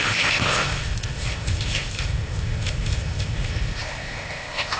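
Plastic packaging crinkling for a moment at the start, with one sharp click, then scattered light clicks and taps over a low steady hum.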